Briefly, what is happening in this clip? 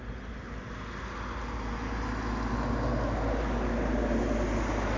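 Airbus A380 jet engines (Rolls-Royce Trent 900) running as the airliner taxis.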